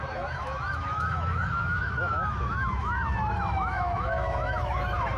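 Emergency-vehicle sirens: one yelping rapidly up and down, about three sweeps a second, while another long tone falls slowly in pitch, over a low rumble.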